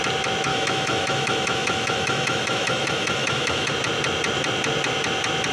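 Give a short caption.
IBM PS/2 Model 30 floppy drive head stepping track by track during a diagnostic seek test.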